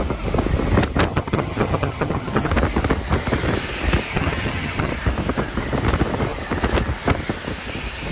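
Hurricane-force wind gusting against the microphone with a loud, uneven low rumble and constant irregular pops, over a steady hiss of wind-driven rain.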